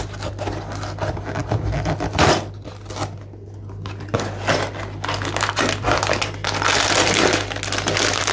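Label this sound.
plastic bag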